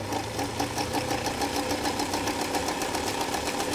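Elna Supermatic sewing machine running at a steady speed, stitching a straight stitch through thick 6 to 8 ounce cowhide: a motor hum under a rapid, even ticking of the needle bar and hook.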